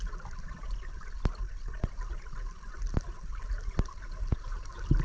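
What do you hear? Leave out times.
Underwater sound of murky river water picked up by a submerged action camera: a low steady rumble with scattered faint clicks.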